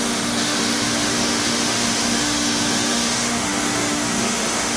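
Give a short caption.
CMS five-axis CNC router's spindle running and cutting a part, a steady, even whir with a low hum underneath.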